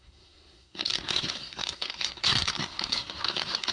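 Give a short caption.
A clear plastic bag rustling and crinkling while a plastic toy train car is handled and pulled out of it, with a few sharp clicks and knocks of plastic.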